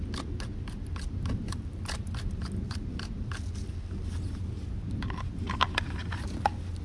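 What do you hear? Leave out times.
Wood campfire crackling: irregular sharp pops over a low steady rumble.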